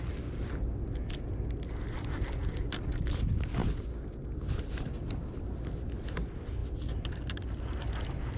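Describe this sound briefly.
Fishing reel being cranked in stop-start stretches while a fish is fought, over a steady low rumble.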